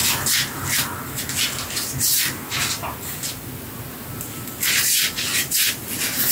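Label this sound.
rustling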